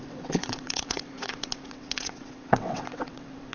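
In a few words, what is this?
plastic wrapper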